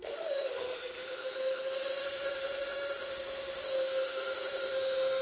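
Electric lift cylinders of a 3D-printed hook lift on a Tamiya King Hauler RC truck whirring as they tilt the bed up. It is a steady high whine that starts a moment in, dips slightly in pitch at first and grows louder near the end.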